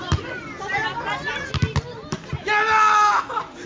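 Volleyball being hit several times in a rally, short sharp thuds, among players calling out, with one long, loud shout about three seconds in.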